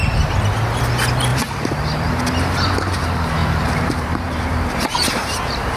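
Strong wind rumbling on the microphone under a steady low hum, with two sharp knocks of a tennis ball being struck, about one and a half seconds in and again near the end.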